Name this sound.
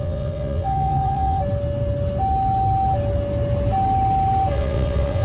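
level crossing alarm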